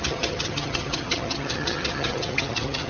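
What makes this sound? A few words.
paintbrush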